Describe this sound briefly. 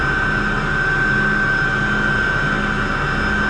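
MD500C helicopter in flight, heard from inside the cockpit: the Allison 250 turboshaft's steady high whine over the even, pulsing beat of the rotor and drivetrain.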